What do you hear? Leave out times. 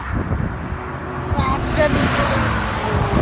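Highway traffic: cars and semi-trucks passing close by one after another, each swelling and fading.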